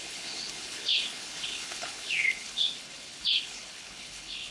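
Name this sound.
bird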